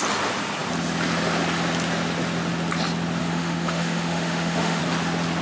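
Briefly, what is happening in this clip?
Shore ambience of wind and sea, with a few sharp clicks of things being handled.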